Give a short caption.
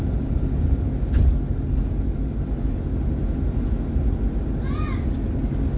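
Motorhome engine and road noise heard from inside the cab while driving, a steady low rumble.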